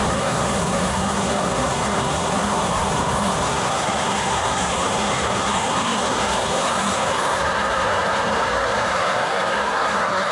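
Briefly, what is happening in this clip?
A car doing a burnout: the engine is held at high revs while the rear tyres spin and squeal against the road, pouring out smoke.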